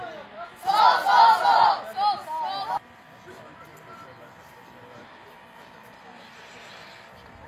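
A group of young voices shouting together for about two seconds, cut off suddenly, then faint outdoor background.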